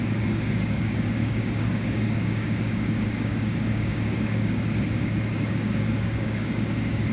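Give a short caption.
Steady drone inside the cabin of a taxiing Boeing 777-200LR, its GE90 turbofan engines at idle, with a strong low hum and a faint high whine.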